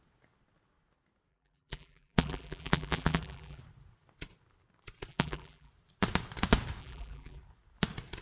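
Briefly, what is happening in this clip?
Aerial firework shells bursting in quick volleys of sharp bangs with rumbling tails.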